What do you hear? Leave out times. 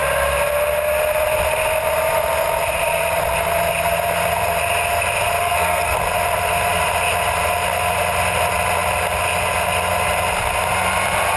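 Honda CBR1000RR Fireblade's inline-four engine running at speed with steady wind and road noise, heard from a camera mounted low at the front wheel.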